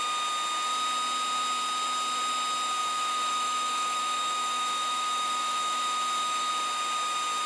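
DPS-1200FB server power supply's cooling fan running at high speed, a steady rush of air with a steady high tone in it. The fan has been spun up by the Arduino fan control because the supply is delivering about 47 amps.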